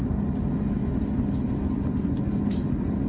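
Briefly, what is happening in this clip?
Steady low rumble and hum inside a moving aerial ropeway cabin as it travels along its cables.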